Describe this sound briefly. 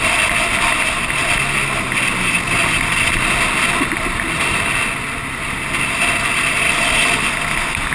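Wind rushing over the microphone with road and engine noise from a vehicle moving through traffic. A low engine hum rises and falls.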